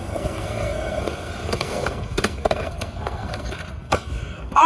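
Skateboard wheels rolling on concrete with a steady low rumble, broken by a few sharp clacks as the board meets the concrete ledge on a 5-0 grind attempt. Near the end comes a loud, drawn-out shout of "Oh!"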